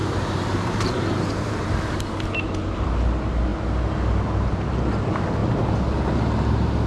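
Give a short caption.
Steady wash of spraying water with a low motor hum from the pond's aerator fountains.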